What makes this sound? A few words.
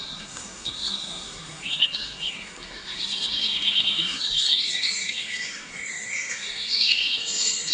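songbird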